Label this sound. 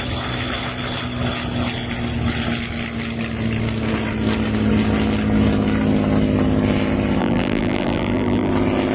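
propeller aircraft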